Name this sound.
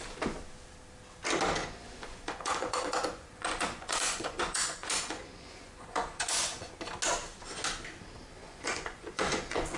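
turntable buttons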